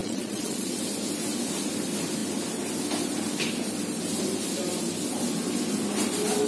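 Whiteboard duster rubbing back and forth across a whiteboard, a steady soft hiss.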